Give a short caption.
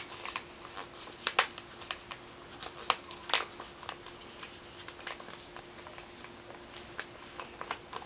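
A sheet of paper being opened out and refolded by hand: scattered crinkles and crackles as it is creased, over a faint steady hum.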